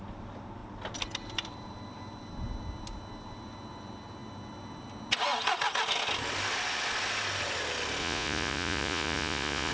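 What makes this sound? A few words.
car engine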